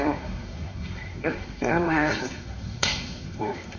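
Tabby kitten calling as a finger presses on its back: a few short, pitched cries of about half a second each, with a sharp click a little past the middle.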